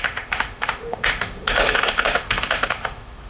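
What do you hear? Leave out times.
Typing on a Logitech G413 mechanical keyboard: quick runs of key clicks in bursts.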